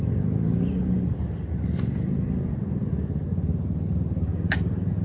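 Steady low engine drone, with a single sharp click about four and a half seconds in.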